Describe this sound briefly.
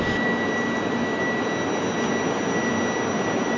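E2 series Shinkansen train standing at the platform: a steady hum and hiss from its running equipment.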